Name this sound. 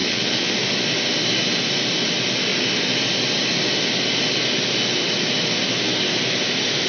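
model train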